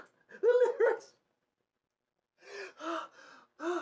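A man laughing hard, with gasping breaths: two short voiced bursts of laughter in the first second, a pause of about a second and a half, then breathier laughs near the end.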